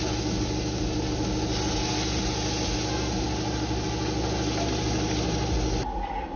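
Steady motor-like hum under a broad hiss, which cuts off suddenly about five and a half seconds in, leaving a quieter room.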